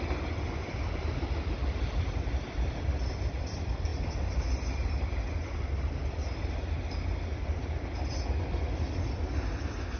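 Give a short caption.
CN freight train's autorack cars rolling past.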